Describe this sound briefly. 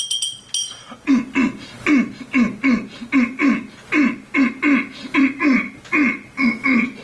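A small metal object clinking against an empty glass Coca-Cola bottle a few times, each clink ringing briefly.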